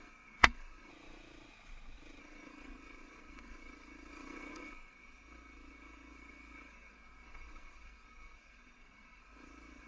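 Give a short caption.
Dirt bike engine running under way, the pitch rising and falling as the throttle opens and eases off.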